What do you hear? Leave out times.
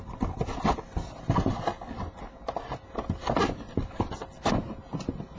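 Hands unpacking a toy from its cardboard box and clear plastic bag.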